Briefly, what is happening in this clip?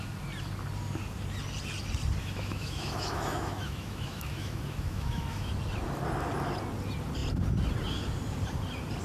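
Spotted bowerbird giving harsh, hissing calls at its bower.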